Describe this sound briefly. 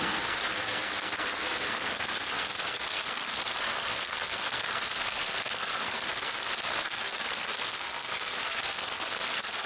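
Chicken deep-frying in hot oil: a steady, dense sizzle.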